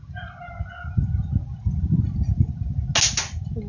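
A toy Glock 18 pellet gun fires a single shot: one sharp crack about three seconds in, with a short tail after it.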